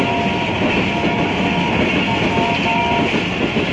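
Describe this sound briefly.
A train passing close by.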